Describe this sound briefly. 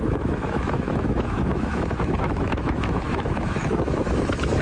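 Wind buffeting the microphone while moving along in the open air.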